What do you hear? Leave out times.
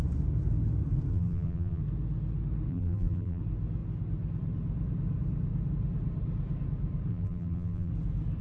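Steady low rumble of a car driving, its engine and tyres heard from inside the cabin.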